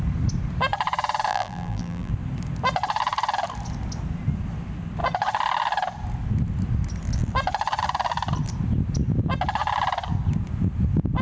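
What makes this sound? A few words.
crane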